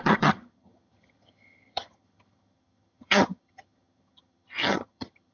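Plastic acrylic-paint squeeze bottle sputtering as paint and trapped air are forced out: a quick run of about six raspy spurts at the start, then a few single spurts later.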